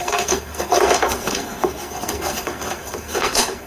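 Plastic cover of a Mitsubishi inverter being handled and pushed onto its housing: light scraping and rattling of plastic, with two sharp clicks near the end as the cover snaps toward place.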